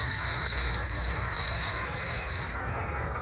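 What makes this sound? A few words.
hiss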